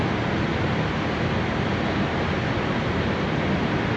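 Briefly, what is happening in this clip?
Steady rushing wind and sea noise on a ferry's open deck, with a faint low hum from the ship's engines underneath.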